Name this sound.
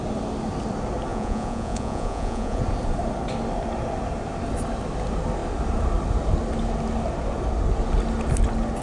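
jet ski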